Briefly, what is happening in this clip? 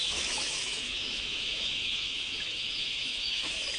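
Milk poured from a plastic packet into a bucket of water, trickling and splashing, in two long pours with a short break between. The milk is being mixed into the drinking water for vaccinating chicks. A steady high insect chirring carries on behind.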